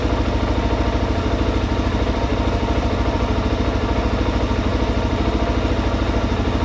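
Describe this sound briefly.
Suzuki DR-Z400S single-cylinder four-stroke engine idling steadily.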